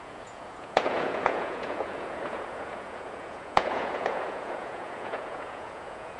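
Aerial fireworks bursting: two sharp bangs, about half a second in and again about three seconds later, each followed by a spray of smaller crackles that fades away.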